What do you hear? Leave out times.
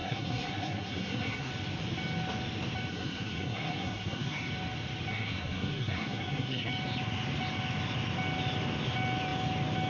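Passenger train coaches rolling past a road level crossing, wheels clattering on the rails, while the crossing's warning bell rings over and over.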